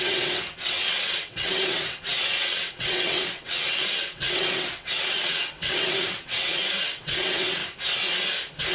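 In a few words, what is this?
hand pump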